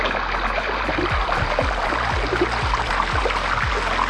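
Shallow water running and trickling over the rock of the sticky waterfall, close to the microphone, as a steady rush.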